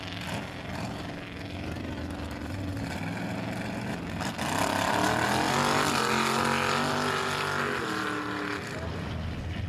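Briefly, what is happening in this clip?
Lifted mud trucks' engines revving hard through a mud pit, the pitch climbing and dropping with each burst of throttle.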